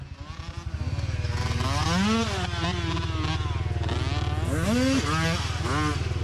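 Mini dirt bike engines revving as the bikes race past, their pitch climbing and dropping again and again through gear changes, with a steady low drone underneath.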